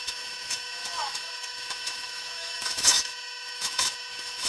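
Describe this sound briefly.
Snap-off utility knife cutting foam board along a paper template.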